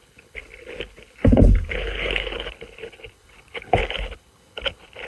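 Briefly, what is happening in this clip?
Hands opening a small cardboard box and clear plastic packaging: scraping at the box, rustling and crinkling of plastic.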